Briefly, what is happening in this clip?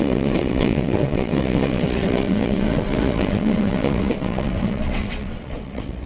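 Departing TER 200 train rolling past at low speed, pushed by a BB 26000 (Sybic) electric locomotive.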